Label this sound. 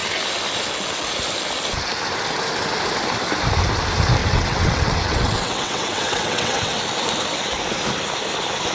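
stream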